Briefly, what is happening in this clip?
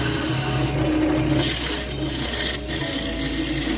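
Wood lathe motor running with a steady hum while a gouge cuts into a spinning cherry goblet blank, the edge scraping and shaving the wood.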